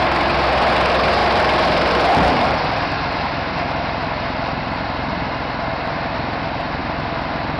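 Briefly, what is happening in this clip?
Belt-driven drum wood chipper with a large electric motor running steadily, discharging wood chips.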